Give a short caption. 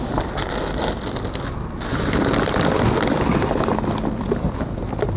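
Plastic bags and packaging rustling and crinkling as the packed contents of a dumpster are dug through by hand.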